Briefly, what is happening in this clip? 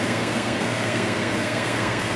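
A steady hum and hiss with no clear rhythm or beat.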